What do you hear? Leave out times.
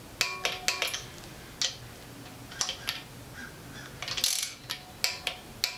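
Socket ratchet clicking in short bursts, with metal tools clinking, as valve cover bolts are run down and tightened.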